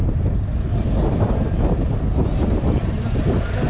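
David Brown 30D's 2.7-litre four-cylinder diesel engine running steadily.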